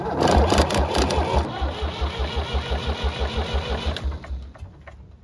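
David Brown 880 tractor's three-cylinder diesel being cranked by its starter motor, which is jumped with a screwdriver: a steady starter whirr with even compression pulses, about six a second. It turns over for about four seconds and stops without the engine catching, on a first start attempt after years of sitting.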